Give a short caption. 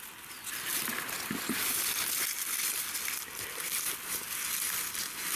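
Dry grass and undergrowth rustling and crackling in irregular bursts, with small sharp snaps, as mushrooms are cut with a knife and picked from the grass.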